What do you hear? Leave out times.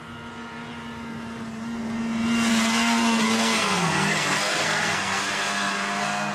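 Snowmobile engines running and revving, their pitch rising and falling as the sleds ride and pass.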